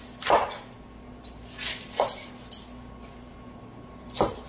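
A kitchen knife chopping through a bundle of blanched, peeled butterbur stems onto a wooden cutting board: a few separate, unevenly spaced chops, the loudest about half a second in and another near the end.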